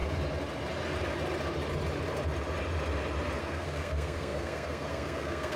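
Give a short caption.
Lionel O gauge toy steam locomotive and freight cars running steadily around three-rail tinplate track: a steady electric hum with the rattle of wheels on the metal rails. A few sharp clicks come here and there.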